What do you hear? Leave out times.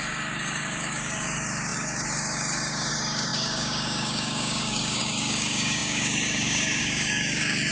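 Yağmur YET 300 walking tractor's engine running steadily under load as it tills soil, growing gradually louder as it comes closer.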